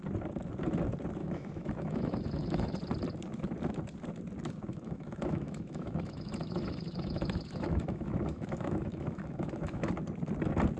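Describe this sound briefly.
Wind buffeting the microphone, with scuffs and knocks throughout.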